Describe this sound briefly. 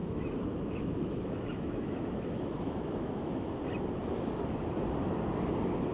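Steady wind on the microphone mixed with the rumble of breaking surf on the beach.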